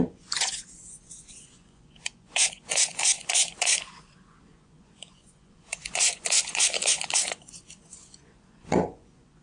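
Small trigger spray bottle misting water onto pieces of edible lace to soften them, in two runs of five or six quick sprays a few seconds apart. A single soft knock near the end.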